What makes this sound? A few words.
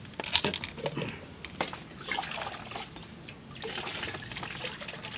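liquid pouring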